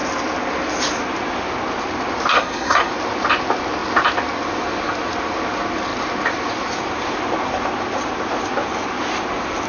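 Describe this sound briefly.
Wooden spatula clicking and scraping against the rim of a nonstick frying pan a handful of times as it loosens the omelette's edge, with a faint steady hiss underneath.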